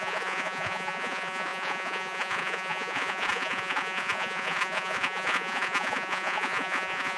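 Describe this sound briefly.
An audience applauding steadily, many hands clapping together, at the close of a piece played by a concert band and choir.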